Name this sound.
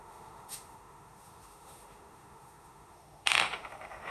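marble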